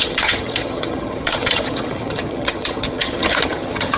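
Mylar packaging pouch crinkling as it is squeezed and twisted in the hands: irregular sharp crackles in clusters, near the start, about one and a half seconds in, and around three seconds.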